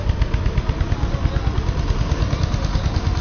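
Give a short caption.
Steady low rumble with a rapid flutter in its loudness, typical of wind buffeting the microphone outdoors.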